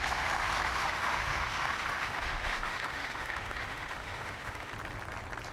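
Audience applauding, starting all at once and slowly dying down.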